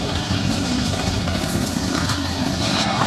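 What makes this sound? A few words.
wading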